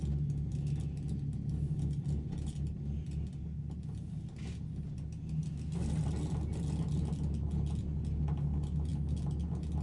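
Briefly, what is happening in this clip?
Steady low rumble inside a moving ski-lift gondola cabin as it runs along the cable.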